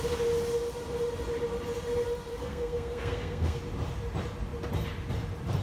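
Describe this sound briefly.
MF67 metro train running, heard inside the car.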